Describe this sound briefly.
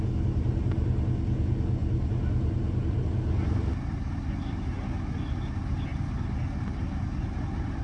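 Engines of parked emergency vehicles idling, a steady low hum that changes abruptly in level several times.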